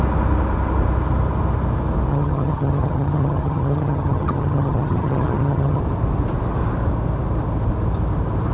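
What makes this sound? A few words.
vehicle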